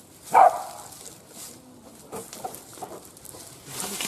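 A hunting dog barks once about half a second in, followed by faint rustling in dry leaves and bamboo litter.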